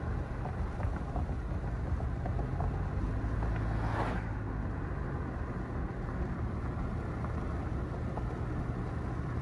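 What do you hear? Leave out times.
Steady road noise inside a moving car: engine and tyre rumble whose low drone shifts slowly with speed.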